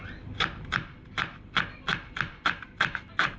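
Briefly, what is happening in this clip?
Kitchen knife mincing green onion on a plastic cutting board.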